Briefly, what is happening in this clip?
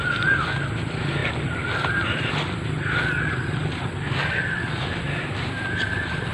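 Steady rumble of road traffic.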